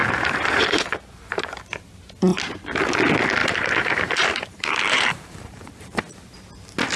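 Crinkling and rustling with scattered sharp clicks, in two stretches with a quieter gap between, then a couple of lone clicks near the end.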